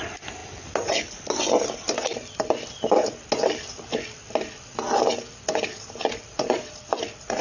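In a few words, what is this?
stirring pan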